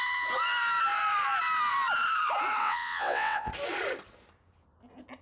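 A goat and a man screaming at the same time in long, loud, overlapping screams that last about four seconds, with a knock near the end.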